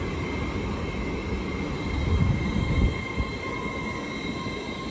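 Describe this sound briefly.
Two coupled Hull Trains Class 802 multiple units pulling into a station: a low rumble of wheels on track.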